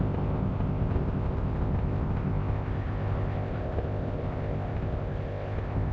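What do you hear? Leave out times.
Freefall wind rushing over a helmet-mounted camera's microphone: a loud, steady rush of noise.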